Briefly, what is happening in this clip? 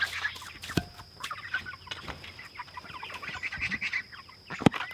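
A flock of young Cornish cross broiler chickens peeping and clucking, with two sharp knocks.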